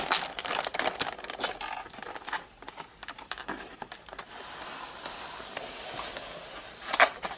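Clear plastic blister packaging crinkling and crackling as it is pried open, with a run of clicks and snaps over the first few seconds. A steady rustling hiss follows, and a sharp crack comes near the end.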